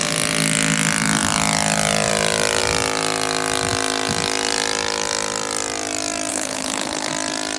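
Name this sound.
model airplane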